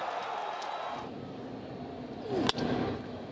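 Ballpark crowd noise that cuts off about a second in to a quieter stadium background; about two and a half seconds in, a single sharp crack of a wooden bat hitting a baseball.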